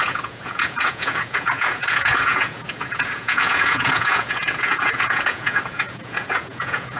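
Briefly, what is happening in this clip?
Irregular rustling and crinkling of a white card mailer envelope being opened, with light clicks as a plastic graded-card slab is slid out and handled.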